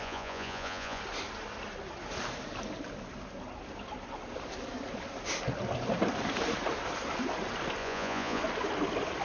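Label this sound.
ocean waves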